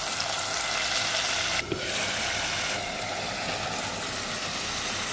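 Hot oil sizzling steadily in a pot as ground spices and then shrimp are tipped into it.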